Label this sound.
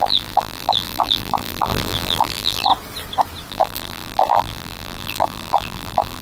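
chicken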